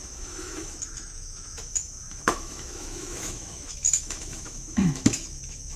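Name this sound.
box cutting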